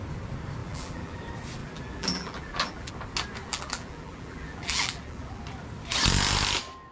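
Metal tools and parts clinking and knocking in a series of sharp clicks, then a loud burst of a workshop tool, under a second long, about five and a half seconds in.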